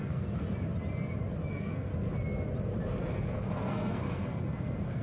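Low steady rumble of the tugs' and ship's engines across the water, under a bird's short high chirps repeating every half second or so.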